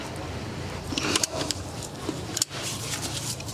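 Hand tools at work on the bolts of a BMW clutch pressure plate: scattered metal clicks and clinks, with two sharper knocks about a second and a half apart, over a steady low hum.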